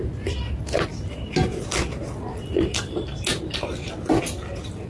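Eating rice by hand: a string of short, sharp, wet clicks and smacks, about seven over a few seconds, from fingers kneading rice on a plate and from chewing.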